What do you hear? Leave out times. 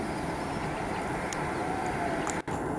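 Boeing 737 jet airliner on final approach.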